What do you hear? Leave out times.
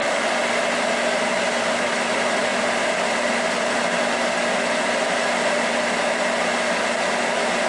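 Hand-held hair dryer running steadily, blowing hot air into a crumpled hollow EVA plastic goose decoy to warm and soften it so it expands back into shape; an even rush of air with a steady motor hum.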